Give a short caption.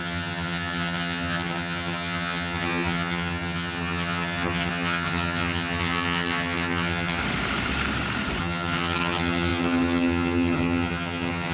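Jeep Rubicon running steadily at low speed while crawling an off-road trail.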